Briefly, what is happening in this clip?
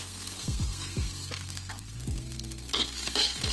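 Egg fried rice sizzling as it is stir-fried in a hot wok, with repeated sharp clacking and scraping strokes against the wok.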